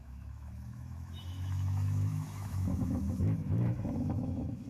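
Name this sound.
car engine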